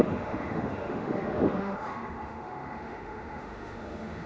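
Car engine and road noise heard from inside the cabin, a steady hum, with a couple of knocks in the first two seconds.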